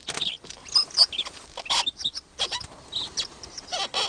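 Bluethroat singing: a quick, varied run of short notes, high whistles mixed with sharp clicks and rasps, following one another with brief gaps.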